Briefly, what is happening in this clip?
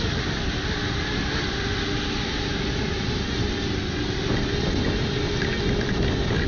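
FPV quadcopter motors and propellers spinning up on the ground.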